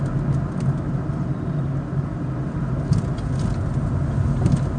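Fiat Doblò camper van driving slowly, heard from inside the cabin: a steady low engine and road drone, with a few faint clicks.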